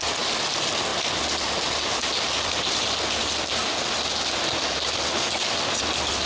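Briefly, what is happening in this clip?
Heavy rain falling steadily, an even hiss with scattered sharp taps of drops.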